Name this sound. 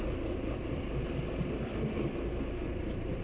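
outboard motor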